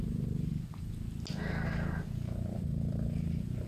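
Domestic cat purring close by, a faint low rumble that comes in repeated spans, with a single sharp click about one and a half seconds in.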